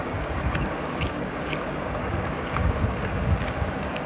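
Eating by hand: fingers squeezing and mixing rice and curry on a steel plate, along with chewing, make small wet clicks several times a second. They sit over a steady low rumbling noise.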